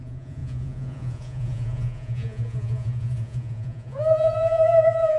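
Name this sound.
conch shell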